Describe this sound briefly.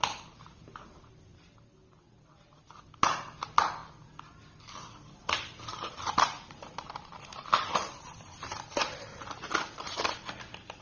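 A sealed cardboard box of piston rings being peeled and torn open by hand: irregular crackling, crinkling and tearing noises.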